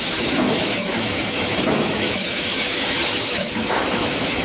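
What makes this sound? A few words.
hiss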